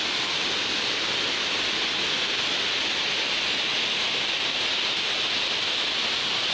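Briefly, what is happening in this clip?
A waterfall and the rocky mountain stream below it pouring and splashing, heard as one steady, even hiss of water that does not let up.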